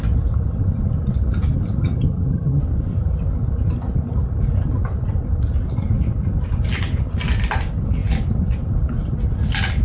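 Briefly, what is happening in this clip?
Jindo-mix dog chewing a treat: irregular crunching clicks come in clusters over a steady low hum.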